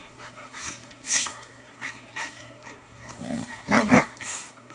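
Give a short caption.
Two dogs, an English bulldog and a white fluffy dog, play-fighting on a bed.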